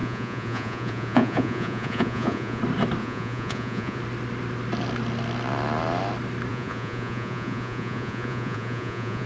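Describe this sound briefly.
Plastic clicks and knocks from handling a remote-controlled fart machine and pressing its remote.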